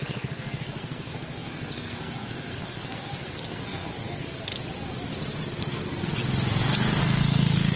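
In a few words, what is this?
motorcycle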